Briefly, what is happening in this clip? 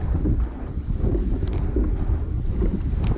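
Wind buffeting the microphone in a loud rumble during a rowing eight's race.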